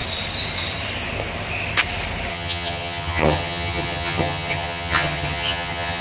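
Two pet rabbits shifting and nibbling in grass inside a plastic basket: faint, with a few soft clicks and rustles, two sharper ticks about one and a half and three seconds in, over a steady high-pitched whine.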